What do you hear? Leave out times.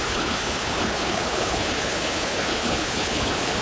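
Steady rush of falling water from the Misol-Ha waterfall, an even hiss that holds without change.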